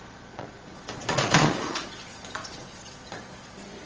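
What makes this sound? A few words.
clatter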